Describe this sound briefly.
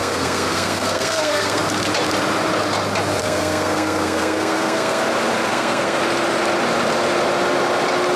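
John Deere tracked feller buncher running hard, its engine and hydraulics making a loud steady noise under the whine of the spinning disc-saw felling head.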